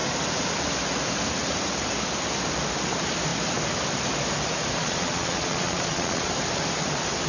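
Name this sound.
stream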